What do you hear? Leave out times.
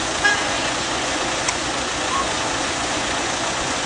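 Street traffic noise, a steady hum of road vehicles.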